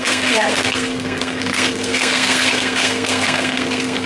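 A steady hum runs throughout, with scattered light clicks and crinkles from snack items and packaging being handled. A short spoken "yeah" comes near the start.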